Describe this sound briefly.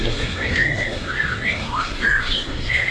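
Caged white-rumped shamas (murai batu) singing: a continuous run of varied whistled notes and chirps, rising and falling.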